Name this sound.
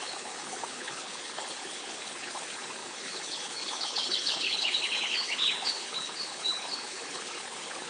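birdsong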